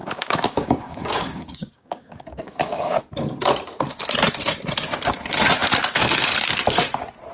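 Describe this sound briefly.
A cardboard trading-card hanger box being torn open by hand and the plastic wrap around the stack of cards crinkled off: irregular tearing and rustling with small clicks.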